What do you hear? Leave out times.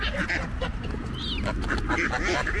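Geese and ducks calling close by: frequent short honks and quacks overlapping one another, over a steady low rumble.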